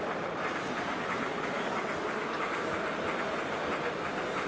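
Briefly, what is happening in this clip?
Model freight train of refrigerator cars rolling past, its wheels clicking steadily over the rail joints.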